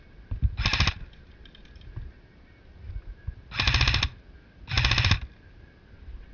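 KWA Mod 2 airsoft rifle firing three rapid full-auto bursts. The first is short, about half a second in, and the other two come close together around three and a half and four and a half seconds in.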